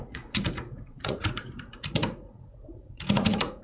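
Computer keyboard keys clicking in four short flurries of typing, faint.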